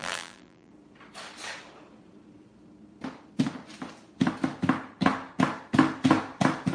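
Large kitchen knife chopping down repeatedly through peanut brittle in a parchment-lined baking pan, a quick run of sharp knocks about three a second starting around three seconds in. The brittle has set soft and crumbly, its sugar crystallized like a praline rather than hard.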